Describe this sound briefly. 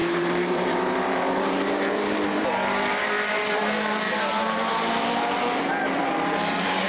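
Racing touring car engines running hard as the cars lap past. The sound is continuous, with several engine notes overlapping and rising and falling in pitch.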